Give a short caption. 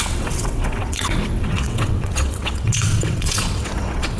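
Close-miked chewing of a mouthful of vegetable biryani eaten by hand: irregular sharp mouth and teeth clicks, a few of them louder, over a steady low hum.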